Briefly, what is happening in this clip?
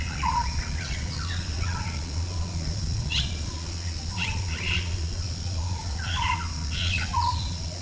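Birds chirping.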